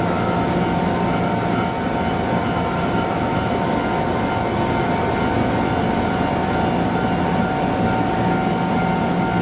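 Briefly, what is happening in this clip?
Electric trains at a station, with the limited express Shinano pulling out on a neighbouring track: a steady electric whine in several even tones over a rumble.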